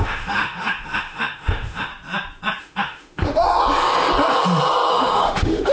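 Laughter in quick repeated bursts. After a sudden cut about two-thirds of the way in, a man's continuous crying wail takes over, louder and unbroken.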